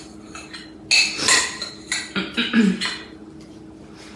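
A metal spoon scraping and clinking against a glass bowl as a sticky apple mixture is scraped out, with a handful of sharp clinks between about one and three seconds in.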